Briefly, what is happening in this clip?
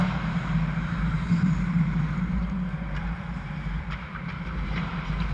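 Indoor ice hockey rink during play: a steady low rumble with a hiss of distant skating and a few sharp clacks from sticks and puck.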